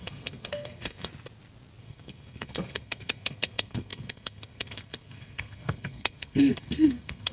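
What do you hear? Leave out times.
A puppy's metal chain leash clinking and rattling as the dog moves and climbs. The clinks come in quick runs of small clicks, with pauses between.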